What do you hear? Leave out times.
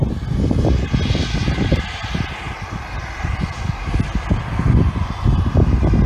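Bell 206 JetRanger helicopter flying past, its turbine and two-blade rotor making a continuous rumble that surges unevenly and takes on a slowly sweeping, phasing tone as it comes closer.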